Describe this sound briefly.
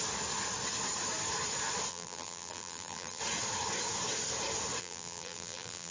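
Bulleid Merchant Navy class steam locomotive 35028 Clan Line hauling a Pullman train: a steady hissing rush of steam and train noise.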